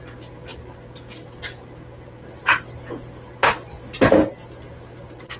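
Eggs being cracked into a mixing bowl: three sharp cracks and taps of eggshell between about two and a half and four and a half seconds in, the last one the loudest, with faint shell and hand clicks around them.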